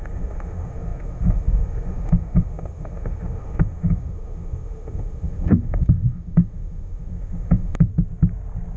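Muffled sound through a submerged camera's waterproof housing: a steady low underwater rumble with a faint steady hum, broken by scattered sharp knocks and clicks that come thicker in the second half.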